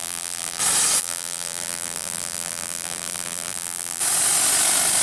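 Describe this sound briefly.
DJI T40 agricultural drone's rotors running with a steady, loud whir and strong hiss as it flies a fertilizer-spreading run.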